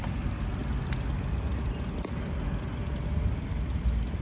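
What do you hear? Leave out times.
Diaphragm pump running steadily, a continuous low hum, as it draws new power steering fluid out of the bottle through a clear hose.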